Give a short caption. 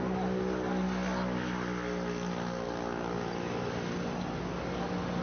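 A truck's engine running close by.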